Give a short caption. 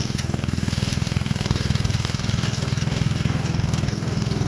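Gasoline engine of a Vigorun VTC550-90 remote-control tracked lawn mower running steadily under load as it cuts through tall weeds.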